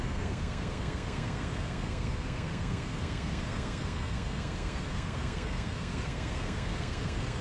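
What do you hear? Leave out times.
Whitewater river rapids rushing over rocks: a steady, unbroken rush of water, heaviest in the low end.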